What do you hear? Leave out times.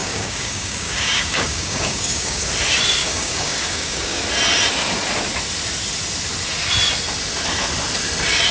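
Steam locomotive hissing steam, with regular puffs of exhaust.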